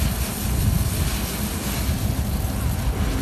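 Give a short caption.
Hand-held aerosol fire-extinguisher can spraying onto burning wood.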